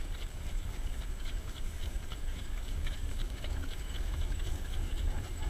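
Trotting horse's hooves beating on a sand track in an even rhythm, about three beats a second, over a steady low rumble of wind on a sulky-mounted microphone.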